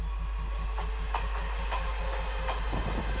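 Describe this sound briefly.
Red DSB S-tog electric commuter train passing close by.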